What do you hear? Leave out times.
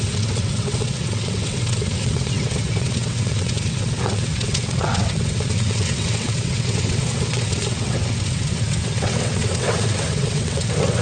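Chicken pieces sizzling on a wire grill grate over an open fire, with scattered pops and crackles.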